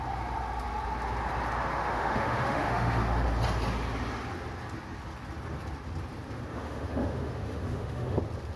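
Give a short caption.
Thunderstorm with rain falling steadily and thunder rumbling low.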